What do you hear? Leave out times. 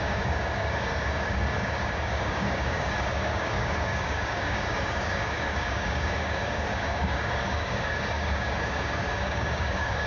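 Steady rumble of a passenger train running at speed, heard from inside the carriage, with a thin steady whine over it and no rail-joint clicks.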